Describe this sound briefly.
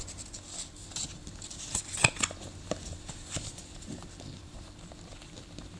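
Small plastic packaging being handled and unpacked.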